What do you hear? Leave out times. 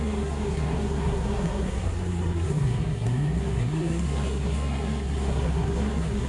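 Polaris RZR side-by-side's twin-cylinder engine running steadily at trail speed, heard on board.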